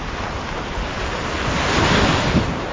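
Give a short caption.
Surf washing onto the beach, mixed with wind buffeting the microphone.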